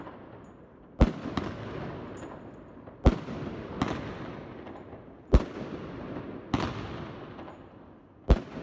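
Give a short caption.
Gemstone Fireworks 'Bullfighter' multi-shot firework cake firing shot after shot.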